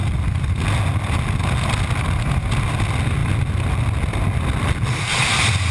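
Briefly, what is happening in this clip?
Freefall wind rushing over a body-mounted camera's microphone: a loud, steady rush with deep buffeting.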